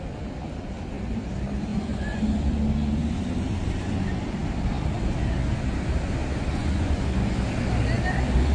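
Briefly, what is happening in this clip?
City street traffic.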